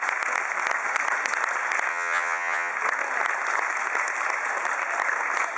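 Audience applauding: many people clapping steadily and without a break.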